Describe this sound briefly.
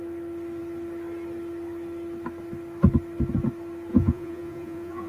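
A steady electrical hum throughout.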